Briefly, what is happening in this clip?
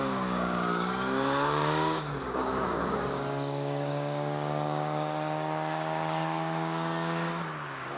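Austin A30's A-Series four-cylinder engine being driven hard: its pitch climbs in steps through the gears, falls back under lifts, and swings up and down in quick rev arches around corners.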